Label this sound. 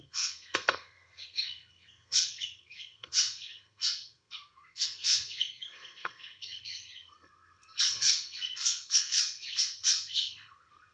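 bird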